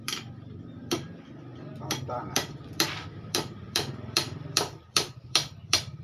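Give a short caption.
Hammer striking a steel bar on a steel anvil block.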